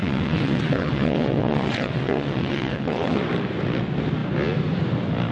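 Several supercross motorcycles running at once, their engines revving up and down with overlapping notes that rise and fall as the riders work through the track.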